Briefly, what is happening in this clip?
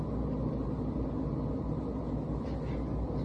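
Steady, loud machine hum with a low rumble and a constant high whine, like a motor running.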